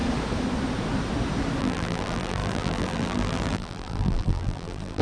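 Wind rushing over the camera microphone outdoors, a steady, fairly loud noise. The noise changes at a cut a little under four seconds in, and there is a short bump near the end.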